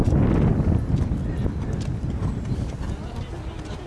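Horse's hooves thudding on a sand arena at a canter over a jump, loudest in the first second, then fading as the horse canters on.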